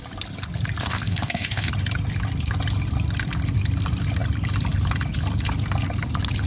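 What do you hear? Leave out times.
Small solar-powered tiered garden fountain.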